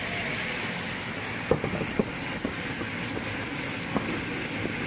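Steady sizzling from a pan of sautéing onion, garlic and tomato, with a few light clicks and knocks scattered through it.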